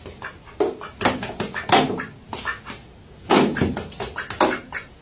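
Duck calling in a series of about five short calls while a cat paws at it.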